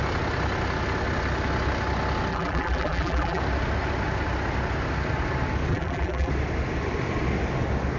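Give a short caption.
Diesel semi-truck engine idling with a steady low rumble.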